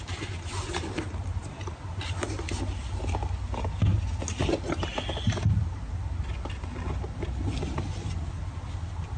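Handling noise of a canvas-and-leather messenger bag being turned over in gloved hands: rustling and scraping, with a few sharp clicks and knocks, the loudest about four and five and a half seconds in, over a steady low hum.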